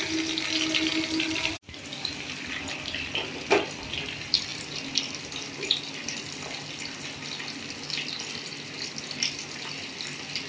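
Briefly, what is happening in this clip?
Whole fish shallow-frying in oil in a kadai: a steady sizzle with many small crackles and pops.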